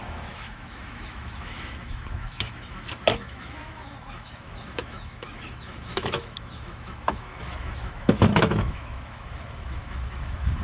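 Scattered clicks and knocks of a knife, scissors and hands working on a tabletop as a quail is skinned and cleaned, the loudest cluster of knocks about eight seconds in. Underneath run a steady low rumble and crickets chirping.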